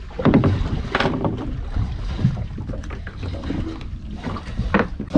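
Deck sound aboard a small fishing boat on rough water: a steady low rumble of wind and water, broken by scattered knocks and clatter on the deck.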